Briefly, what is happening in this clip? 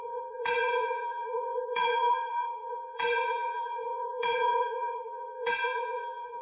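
Restored Pennsylvania Railroad steam locomotive bell, a large brass bell swung in its yoke by a hand wheel, ringing.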